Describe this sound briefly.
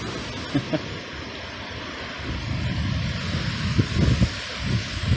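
Tropical cyclone wind rushing through trees and buffeting the microphone.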